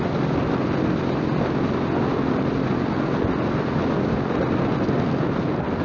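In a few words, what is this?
motorcycle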